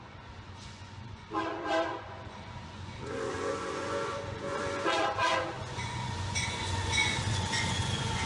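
BNSF freight train's locomotive horn sounding as it approaches: a blast ending right at the start, then a short blast, a long blast and another short one. Under and after the horn, the rumble of the diesel locomotives and their wheels grows steadily louder as they pass close by.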